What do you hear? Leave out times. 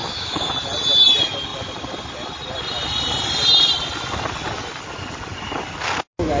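Motorbike ride through town traffic: engine running with steady road and wind noise on the handlebar-mounted microphone.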